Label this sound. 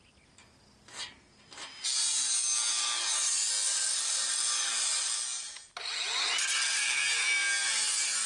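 angle grinder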